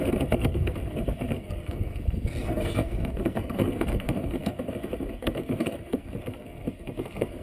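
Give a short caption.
Iceboat runners rumbling and drumming over lake ice, a loud continuous rough noise.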